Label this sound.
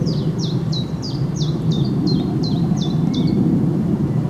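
bird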